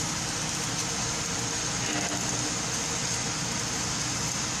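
Stick welding arc crackling and hissing steadily as a bead is run on steel.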